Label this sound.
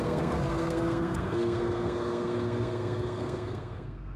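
car engine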